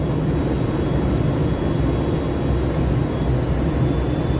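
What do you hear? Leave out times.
Steady low rumble of airflow and engine noise inside a Boeing 767-300F flight deck on final approach.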